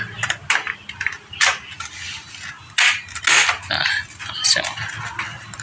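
Hard plastic clicks and knocks from a ceiling fan's plastic blade being handled and pushed into its snap-lock mount on the motor housing. The sharpest clicks come about three seconds in.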